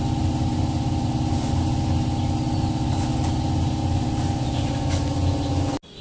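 Kitten purring while being stroked under the chin: a steady, rapidly pulsing low rumble that cuts off abruptly near the end.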